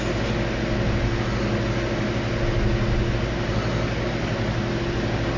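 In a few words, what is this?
machine hum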